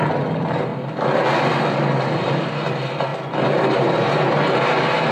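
Motorcycle engine running, swelling up twice, about a second in and again about three seconds in, as if revved.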